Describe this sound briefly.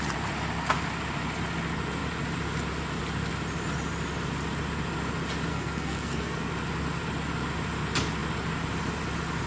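Tow truck's diesel engine running steadily under load while pushing a broken-down bus slowly in reverse.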